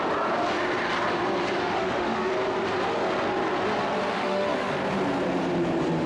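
Engines of several racing pickup trucks running hard in a heat race, a steady loud drone of overlapping engine notes that rise and fall slightly.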